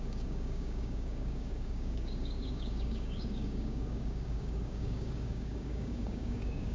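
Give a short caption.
Audi Q5 running at low speed over an off-road forest track, a steady low engine and drivetrain rumble heard from inside the cabin.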